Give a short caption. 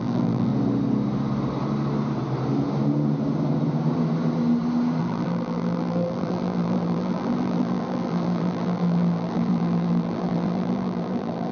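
ScotRail diesel multiple unit, led by a Class 170 Turbostar, running into a station platform. The low drone of its underfloor diesel engines grows steadily louder as the train comes alongside.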